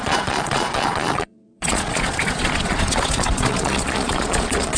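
Rapid, irregular clicking and tapping of forks stabbing the skin of boiled pig legs, pricking holes so the skin puffs and turns crisp when deep-fried. The sound drops out briefly about one and a half seconds in.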